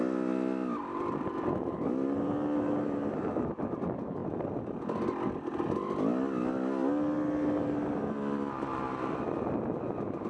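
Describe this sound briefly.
Yamaha YZ250 two-stroke dirt bike engine heard from on board, revving up and falling off again and again as the rider works the throttle and gears along the trail.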